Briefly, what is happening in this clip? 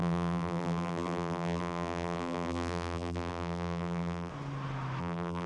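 Datsun 510's 1600 cc four-cylinder engine at racing speed, heard from inside the car: the engine note climbs through the revs and drops back at each gear change or lift, over loud wind and road noise.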